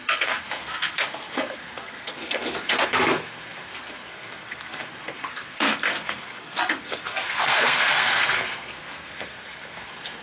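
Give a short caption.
Water being scooped with a plastic dipper and poured into a large aluminium steamer pot.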